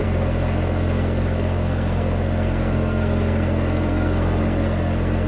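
John Deere 1025R compact tractor's three-cylinder diesel engine running steadily while pulling a box blade through soil.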